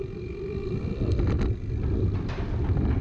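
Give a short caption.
Mountain bike ridden over concrete and wooden ladder bridges and slatted features: a steady tyre rumble with a whirring that rises and falls with speed, and repeated knocks and clatter as the wheels hit the wooden boards.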